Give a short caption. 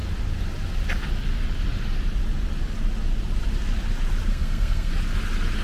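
Wind buffeting an outdoor camera microphone: a steady low rumble.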